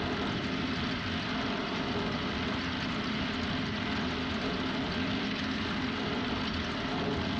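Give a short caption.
Tractor engine running steadily while driving a forage wagon's pickup and loading rotor as it gathers cut grass for silage.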